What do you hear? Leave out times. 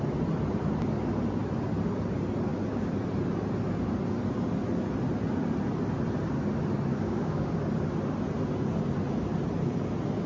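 Spray booth ventilation fan running, a steady, loud rushing drone with most of its weight low down that does not change.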